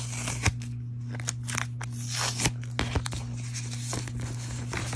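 Washi tape being peeled off a plastic toploader, with rustling of plastic sleeves and many small clicks and taps from handling them. A steady low hum runs underneath.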